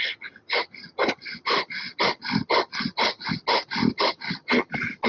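Kundalini breath of fire: rapid, even, forceful breaths through the nose, about four a second.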